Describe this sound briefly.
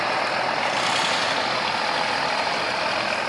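A cargo barge's engine running steadily, with water rushing and churning along the hull.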